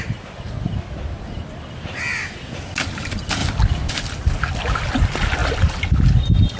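A crow cawing twice, about two seconds apart, followed by a run of sharp clicks and low thumps that are loudest near the end.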